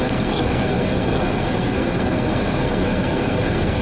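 Steady low rumble and faint hiss of background noise inside a car, with a few faint ticks.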